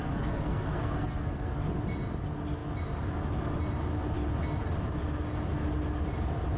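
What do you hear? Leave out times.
Union Pacific diesel freight locomotive sounding its multi-note air horn in the long, long, short, long pattern of the standard grade-crossing signal. Between the blasts the locomotives' diesel engines and the rolling train give a steady low rumble that grows as the train approaches.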